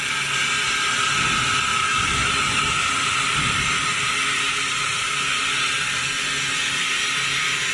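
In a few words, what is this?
wood lathe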